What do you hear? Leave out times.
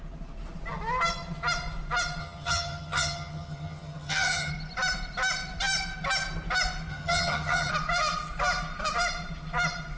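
A flock of Canada geese honking, many calls overlapping in quick runs.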